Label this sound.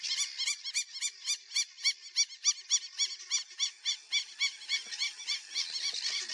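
animal chorus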